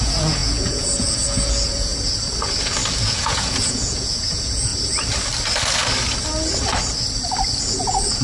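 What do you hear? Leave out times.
Insects trilling steadily and faintly.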